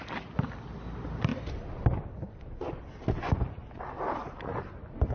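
Basketball bouncing on a concrete driveway: about six sharp, irregularly spaced bounces.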